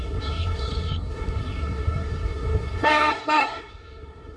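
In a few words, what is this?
diesel locomotive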